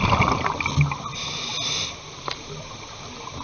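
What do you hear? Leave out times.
Scuba diver breathing through a regulator underwater.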